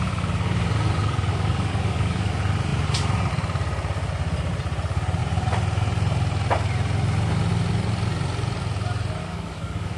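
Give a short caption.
A motor vehicle's engine running.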